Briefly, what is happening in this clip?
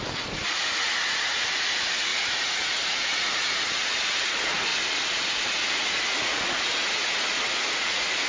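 Jet dragster's turbojet engine running at high power, a loud, dense rushing noise.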